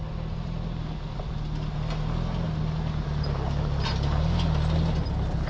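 Jeep Wrangler YJ engine running at low speed as it drives up close past the camera, growing slightly louder as it nears, with stones crackling under the tyres.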